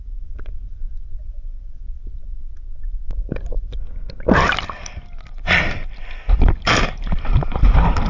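Muffled low rumble of a camera held underwater in a river, then loud splashing and sloshing from about four seconds in as the camera breaks the surface, in several surges.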